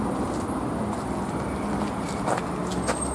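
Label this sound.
engine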